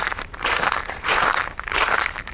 Mont-Saint-Guibert, Belgique - Black ice
Walking in the black ice, inside the Hayeffes school. It's particularly frozen and dangerous in this village where slopes are everywhere !
Mont-Saint-Guibert, Belgium, 7 January 2017, 20:57